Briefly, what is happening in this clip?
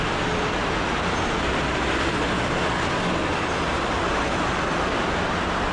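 Steady city street traffic.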